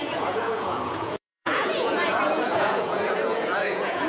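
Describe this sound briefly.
Chatter of a crowd indoors: many voices talking at once, with no single speaker standing out.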